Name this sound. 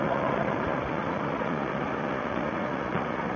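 paramotor engine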